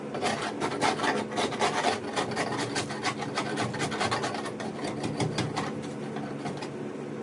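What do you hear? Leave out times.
Long-handled scraper scraping leftover foam off a fiberglass boat hull bottom in repeated bursts of short strokes, over a steady background hum.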